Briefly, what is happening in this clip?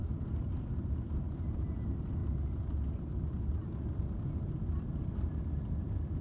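Cabin noise of a Boeing 747-8 taxiing: a steady low rumble from the GEnx engines at low thrust and the rolling airframe, with a faint high whine.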